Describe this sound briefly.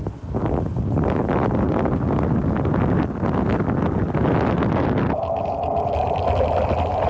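Heavy wind noise blasting the microphone of an Apollo Ultra electric scooter at high speed on a downhill run.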